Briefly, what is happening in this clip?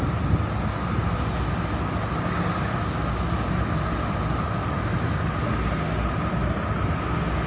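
A ship's engine runs steadily with a constant whine over it, and wind gusts rumble on the microphone.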